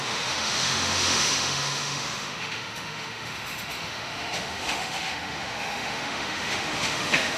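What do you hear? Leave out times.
Athens tram running over track points: wheels squealing in a few wavering tones, with sharp clicks and knocks as the wheels cross the switches.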